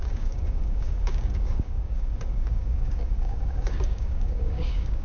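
Steady low rumbling noise, with a few faint clicks about a second in.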